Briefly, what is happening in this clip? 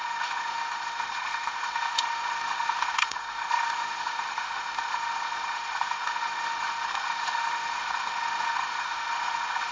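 Sped-up sound of ironing fabric with a steam iron.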